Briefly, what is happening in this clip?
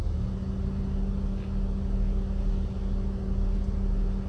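Low, steady rumble of a car idling, heard from inside the cabin.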